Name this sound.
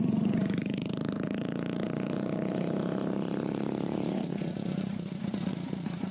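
engine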